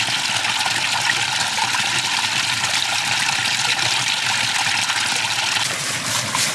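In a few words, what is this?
stream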